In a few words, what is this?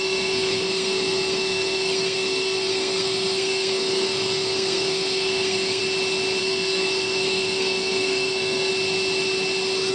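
wet-dry vacuum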